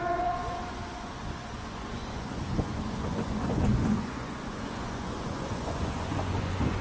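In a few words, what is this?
diesel train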